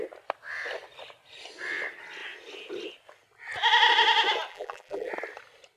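Sick goat bleating while it is drenched with a herbal brew from a bottle held in its mouth: several short calls, then one long, loud, quavering bleat about three and a half seconds in.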